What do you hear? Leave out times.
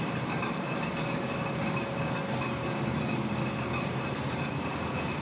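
PP twine (sutli) extrusion line running: a steady, dense mechanical whirr with a few constant high whining tones, the plastic tape feeding through its rollers.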